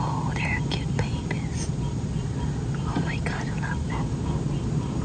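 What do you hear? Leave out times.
A person whispering faintly, with a few soft clicks, over a steady low hum.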